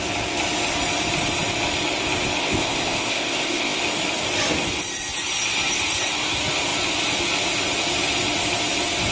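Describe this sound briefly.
Large vertical band saw of a sawmill running steadily, an even, continuous machine noise with no pauses.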